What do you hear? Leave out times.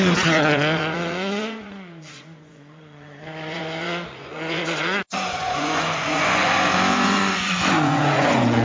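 Historic rally car engines revving hard as they pass on a snow-covered stage, the pitch climbing and dropping with gear changes.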